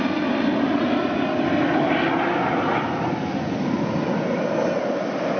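Engines of a formation of small aerobatic planes flying past overhead, a steady engine sound that eases a little in loudness, with a falling pitch near the end.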